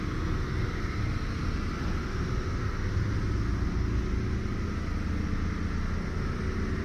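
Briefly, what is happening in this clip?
High-pressure water jet hissing steadily as it is sprayed onto a truck trailer, over a continuous low mechanical drone.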